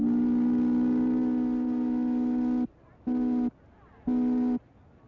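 Steamship Segwun's steam whistle sounding one long blast of nearly three seconds, then two short blasts, each a steady low chord of several tones.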